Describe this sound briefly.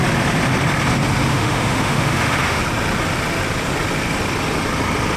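Ford Ranger Raptor's engine running steadily at low revs as the pickup crawls in four-wheel drive through deep ruts on a dirt track.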